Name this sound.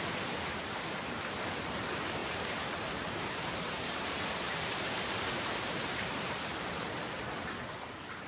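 rain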